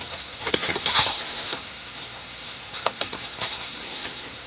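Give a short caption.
Scissors cutting through cardstock: a scattering of short snips with light paper rustle between them.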